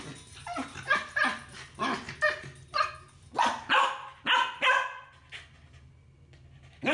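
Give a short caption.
Small white long-haired dog barking.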